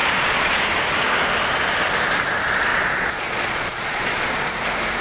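Heavy tropical downpour pouring onto a paved street and pavement, a loud, steady hiss of rain.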